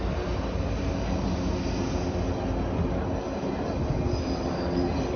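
Aerial cable-car line running: a steady mechanical rumble of cabins and cable passing over the station's pulleys, with a faint high squeal near the end.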